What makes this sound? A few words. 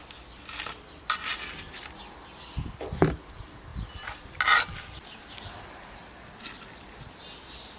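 dishes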